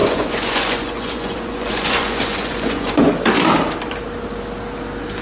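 A bicycle being wheeled in and handled: a few short knocks and rattles, the sharpest two close together a little past halfway, over a faint steady hum.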